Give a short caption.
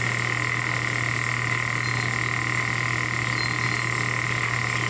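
African clawed frog calling underwater.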